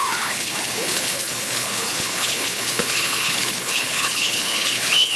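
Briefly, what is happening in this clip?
Water jets spraying and splashing.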